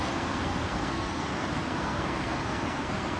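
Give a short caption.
Steady city road-traffic noise, an even wash of sound with no single vehicle standing out.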